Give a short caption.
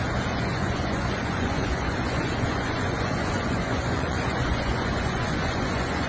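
Flash floodwater rushing and churning down a street, a loud, steady rush of water.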